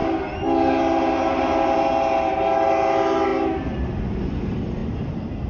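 BNSF diesel locomotive sounding its horn, several tones at once, with a short break about half a second in and then a long blast that cuts off about three and a half seconds in. The rumble of the locomotive and its autorack freight cars rolling past on the rails follows.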